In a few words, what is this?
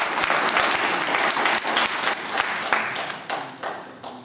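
applause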